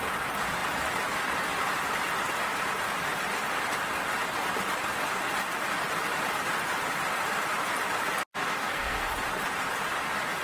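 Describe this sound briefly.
Steady rain falling, an even hiss of drops.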